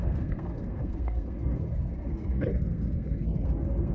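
Car driving along a road: steady low engine and tyre rumble heard from inside the car, with a few faint ticks.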